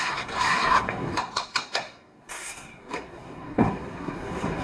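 Stirring and scraping in a steel pot of liquid, with four quick sharp clinks of metal on metal about one and a half seconds in and a single knock near four seconds.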